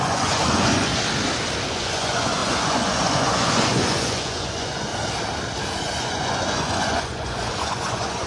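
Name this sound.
surf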